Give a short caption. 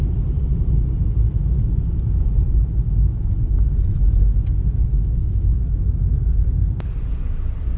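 Steady low rumble of a car's engine and tyres heard from inside the cabin while driving.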